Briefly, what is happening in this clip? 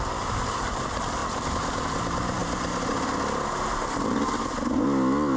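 Enduro dirt bike engine revving up and easing off again and again, its pitch rising and falling with the throttle.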